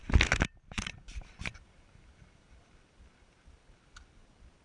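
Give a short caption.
Close rubbing and scraping against the camera's microphone as the camera is moved.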